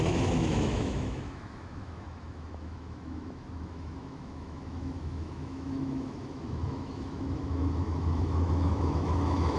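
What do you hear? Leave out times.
Light rail trams passing on street track, mixed with road traffic.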